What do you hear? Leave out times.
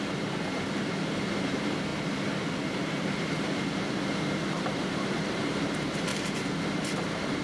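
Steady cabin noise inside a Boeing 777-200ER taxiing after landing: a continuous hum of the aircraft's engines and air conditioning with the rumble of the airliner rolling along the taxiway.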